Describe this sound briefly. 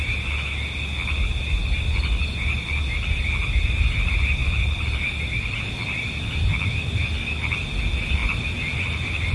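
A dense, steady chorus of many calling animals, high-pitched and unbroken, with a fine rapid pulsing.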